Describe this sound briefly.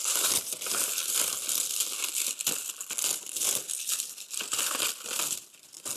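A parcel being opened by hand.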